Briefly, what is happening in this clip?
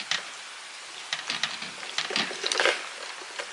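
Domestic cat licking and chewing a treat off a small ceramic plate.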